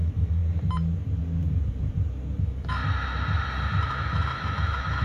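First Alert WX-167 weather radio giving a short key beep about half a second in. About two and a half seconds in, its speaker switches on with a steady hiss of weather-band reception. A low hum runs underneath throughout.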